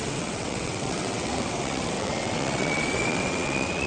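Jet ski engine running out on the sea, its whine rising slowly in pitch through the second half as it speeds up, over a steady rushing noise of wind and water.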